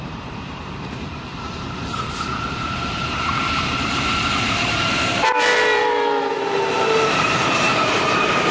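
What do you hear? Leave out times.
Two NR class diesel-electric locomotives approaching at speed and sounding the horn, growing louder.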